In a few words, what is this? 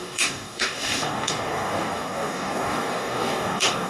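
bracket and bolts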